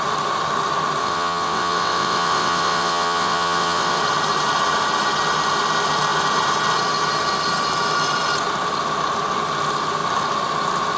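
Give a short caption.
Lagun milling machine spindle running with a steady whine.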